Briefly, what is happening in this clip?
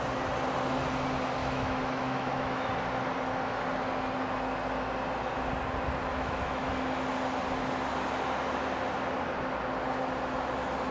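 Tunnel ventilation fan running with a steady drone and a constant hum, while a wheel loader's diesel engine works underneath, its pitch shifting up and down through the first two-thirds before it drops away.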